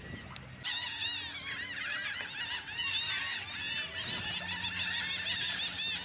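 A flock of birds calling together, a dense chatter of short high calls that starts about half a second in, over a steady low hum.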